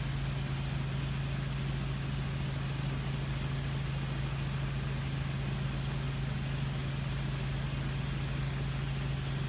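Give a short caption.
Tour helicopter's engine and rotors heard from inside the cabin: a steady drone with a strong low hum under a wide hiss, unchanging throughout.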